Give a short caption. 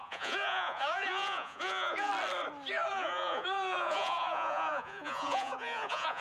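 Two young men letting out short, repeated yells, screams and laughs as they are jolted by shock collars.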